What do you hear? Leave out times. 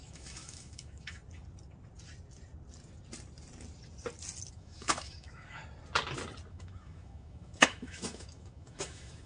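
Plastic lids of five-gallon buckets being handled and pressed back onto the buckets.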